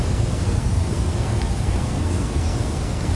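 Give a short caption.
Outdoor ambience at dusk.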